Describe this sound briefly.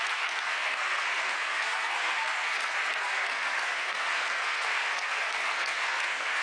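Large theatre audience applauding steadily: a dense, unbroken wash of clapping that neither swells nor fades.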